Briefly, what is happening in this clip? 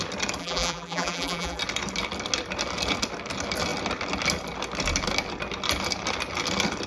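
Ice cubes clinking and rattling against the glass sides of a pitcher of liquid as a spoon stirs it, a rapid, continuous clatter.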